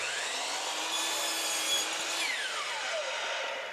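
DeWalt miter saw spinning up with a rising whine, its blade cutting through a piece of crown molding for about a second and a half, then winding down with a falling whine.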